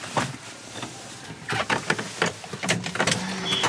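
Street noise heard from inside a parked VW Kombi van, with scattered clicks and knocks, ending with the van's front door being unlatched and pulled open.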